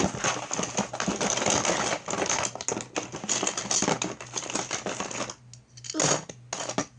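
A hand rummaging through a cardboard box of small loose items: a dense clatter and crinkle that lasts about six seconds, then a louder knock and a second, softer one.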